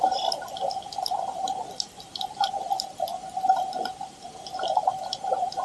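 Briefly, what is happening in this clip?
Underwater sound picked up by a submerged camera over a shallow reef: a steady hum runs throughout, with many scattered sharp clicks and crackles and a soft wash of moving water.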